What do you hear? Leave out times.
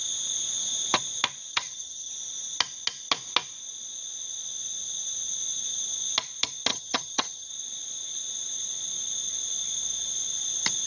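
Steady, high-pitched chorus of insects.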